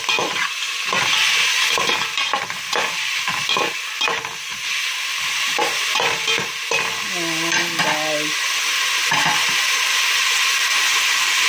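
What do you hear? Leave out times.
Onions and tomatoes sizzling in hot oil in an aluminium pot, stirred with a slotted metal spoon that clicks and scrapes against the pot again and again.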